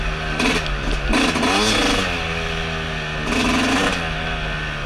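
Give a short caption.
2017 Yamaha YZ250's single-cylinder two-stroke engine under way, revving up and falling back again and again as the throttle is opened and closed.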